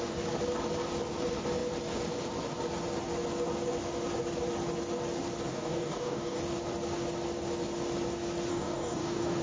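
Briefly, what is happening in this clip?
Steady, loud din of forge-shop machinery: a constant hiss with two steady humming tones, without distinct hammer blows.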